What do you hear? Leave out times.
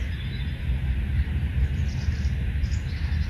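Small birds chirping and twittering on and off over a steady low rumble of wind buffeting the microphone.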